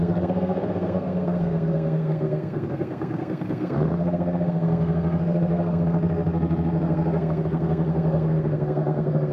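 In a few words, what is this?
race car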